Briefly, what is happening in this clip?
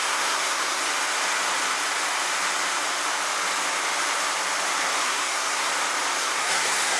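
Shopsmith Mark V running steadily with a loud whirring hum.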